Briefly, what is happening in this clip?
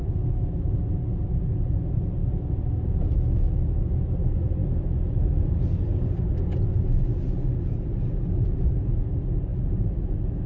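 Steady low rumble of a vehicle driving on town roads, engine and road noise together. A faint engine note rises and falls a few times as it speeds up and slows.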